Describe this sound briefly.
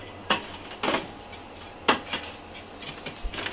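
Lumps of charcoal raked and stirred with a long-handled metal scoop inside a metal charcoal stove, to readjust the heat: a series of irregular sharp clinks and knocks, about eight, as the scoop strikes the coals and the stove's rim.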